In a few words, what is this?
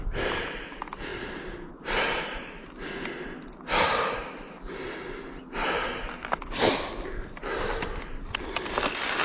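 breathing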